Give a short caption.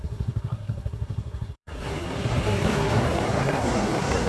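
Motorcycle engine idling with a steady, even pulse.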